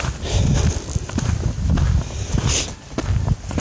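Footsteps of a person walking over dry grass and a dirt track: irregular soft thuds with light crunching and rustling.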